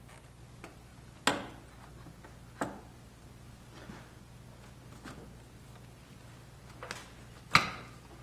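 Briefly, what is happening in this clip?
Scattered clicks and knocks of hand tools and metal parts as the carburetor bank and intake manifold clamps of a Honda CB750 are worked on by hand.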